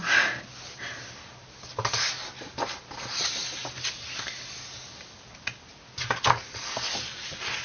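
Pages of a large hardback art book being turned and pressed flat by hand: a series of short paper swishes and rustles a second or two apart, with quieter handling in between.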